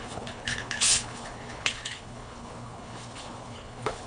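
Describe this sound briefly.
Aerosol spray paint from a rattle can let off in short bursts.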